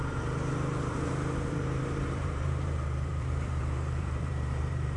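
Royal Enfield Interceptor 650's parallel-twin engine running through loud aftermarket Gursewak exhausts while the bike cruises at a steady engine speed, a deep even exhaust note with road and wind noise over it.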